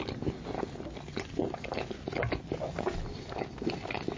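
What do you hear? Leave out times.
Close-miked chewing and biting of food, with many sharp, irregular crunchy and wet mouth clicks.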